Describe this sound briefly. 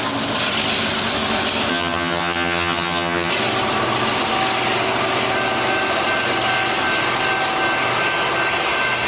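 Freight train rolling past close by: a steady rumble of wheels on rail.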